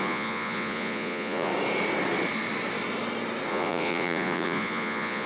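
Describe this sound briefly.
Kirby G5 upright vacuum's motor running in its portable hand-vacuum setup, with the hand tool fitted to the base.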